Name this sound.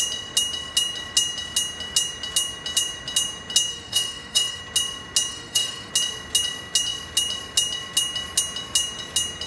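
crossing bell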